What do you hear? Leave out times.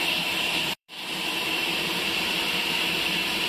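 Electric horizontal band sawmill running steadily.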